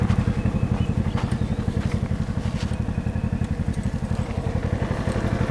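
Side-by-side UTV's engine running at low revs, a faint low rumble with a steady fast pulse.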